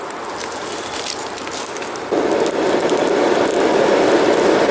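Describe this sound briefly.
Coal and kindling fire in a small brick forge crackling and popping, with a rushing hiss of flame and air.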